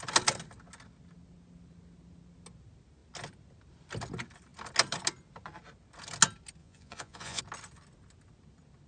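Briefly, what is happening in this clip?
Ignition key and keyring jangling in a series of short jingles as the key is turned back and forth in the ignition of a 2013 Honda Accord. No cranking is heard: the worn starter motor is failing to engage.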